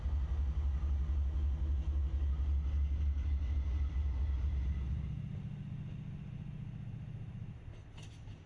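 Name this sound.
train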